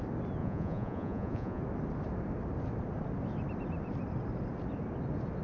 Soundscapes > Nature
life on the shoreline of the bay - 12.25
An estuary soundscape.
field-recording, beach, birds, estuary